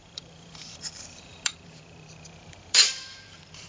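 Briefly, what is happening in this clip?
AGT Vixen PCP air rifle being cocked and fired.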